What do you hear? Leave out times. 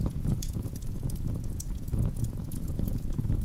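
Wood fire crackling in a fireplace.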